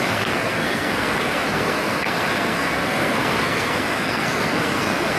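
A river's current flowing over a shallow, riffled run, a steady rush of water with no breaks.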